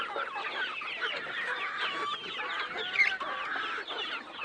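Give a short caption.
A flock of chickens clucking and squawking in a dense, overlapping chorus as garlic-stalk trimmings are fed to them.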